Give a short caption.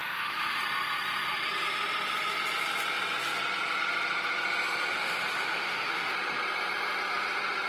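Radio-controlled scale model Liebherr wheel loader's motors whining steadily as it backs away with a load of soil and lifts its bucket.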